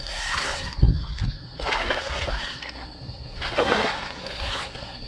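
Hooked red drum thrashing and splashing at the surface while being played on a spinning rod, in three short bursts about a second each, the last and clearest around four seconds in, over low wind rumble.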